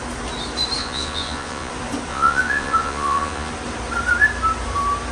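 Someone whistling two short phrases of a few notes each, rising then stepping down in pitch, with a few fainter high chirps just before.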